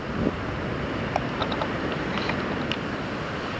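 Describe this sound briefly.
Wind buffeting the microphone over the sound of harbour water washing, a steady noisy rumble.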